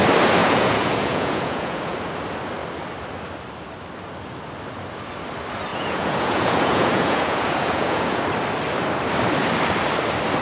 Caleta Portales - Sea waves
Sea Waves recording from the beach close to Caleta Portales.
Recording during the workshop "A Media Voz" by Andres Barrera.
MS Setup Schoeps CCM41+CCM8 in a Zephyx Cinela Windscreen